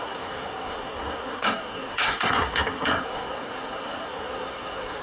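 Kitchen utensils clattering as a wooden spoon is grabbed: a single knock about one and a half seconds in, then a quick run of rattling knocks lasting about a second.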